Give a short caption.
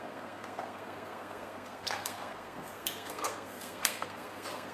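Scattered clicks and taps from a plastic external dual hard-drive enclosure being handled and turned over in the hands, with fingers picking at tape on its front cover.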